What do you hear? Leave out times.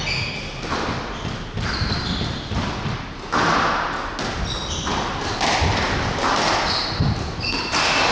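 Squash rally: the ball struck by rackets and smacking against the court walls and floor at irregular intervals, echoing in the hall, with short high squeaks of court shoes on the wooden floor.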